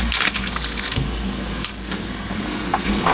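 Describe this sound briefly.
Light clicks and rattles of an opened DVD-RW drive's plastic casing and the small shards of a shattered CD inside it as the drive is handled and tilted.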